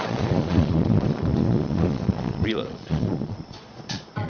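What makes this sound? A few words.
rifle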